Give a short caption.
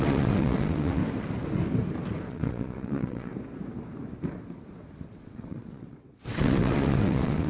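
Heavy rain with rumbling thunder.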